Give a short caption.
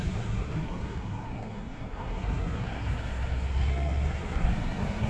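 Cabin sound of a Karosa B961E articulated diesel city bus on the move: a steady heavy engine rumble with a whining tone that climbs in pitch as the bus gathers speed.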